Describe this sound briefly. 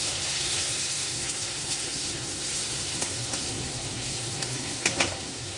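Sliced onion and green chillies sizzling in hot oil in a kadai, stirred with a metal spatula that now and then clicks and scrapes against the pan.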